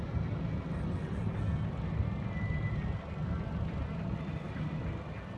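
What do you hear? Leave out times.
Steady low rumble aboard a yakatabune pleasure boat under way: the boat's engine and the rush of wind and water.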